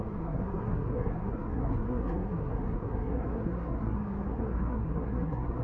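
Steady cabin noise inside an Airbus A321neo in the climb: a loud, even rush of airflow with a steady engine hum carrying a few fixed tones, and a few faint ticks.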